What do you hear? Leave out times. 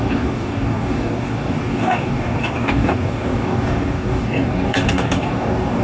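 A few light clicks and knocks from hands working on porch framing.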